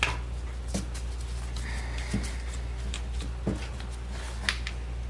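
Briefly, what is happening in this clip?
Plastic distributor cap and rubber spark plug wire boots being handled as the wires are moved over to a new cap: scattered small clicks and knocks.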